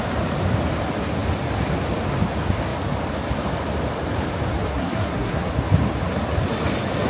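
Small waves breaking and splashing against a rocky shore shelf, with wind buffeting the microphone in a low, gusty rumble. One brighter splash comes near the end.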